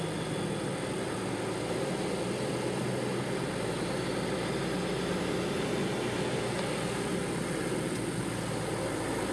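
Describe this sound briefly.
Heavy-haul Mack truck's 16-litre MP10 diesel engine running steadily while it pulls an oversize load, its pitch stepping up and down a couple of times.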